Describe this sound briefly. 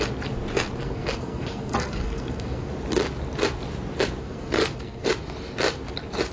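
Close-miked chewing of a crunchy snack.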